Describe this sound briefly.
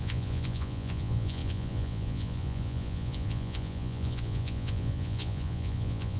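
Wood fire burning in a fireplace: a steady low rumble with frequent, irregular sharp crackles and spits.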